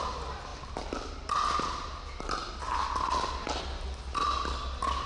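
Paddles tapping a plastic pickleball back and forth in a rally at the net, sharp taps roughly every half second to a second, with a touch of echo from the large hall.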